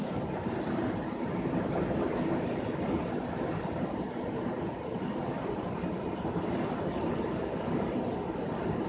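Steady road and engine noise heard inside a vehicle's cab at highway speed, a constant low rumble with no distinct events.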